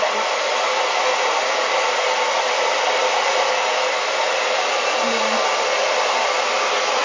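Handheld hair dryer running steadily, blowing a constant even rush of air onto a section of wet hair.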